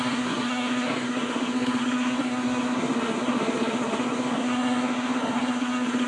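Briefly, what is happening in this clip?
Machinery aboard a flooding boat running steadily with an even hum that starts abruptly at the outset.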